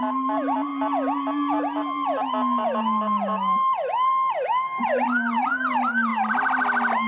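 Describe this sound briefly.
Several emergency-vehicle sirens sounding at once from the passing ambulance and other emergency vehicles.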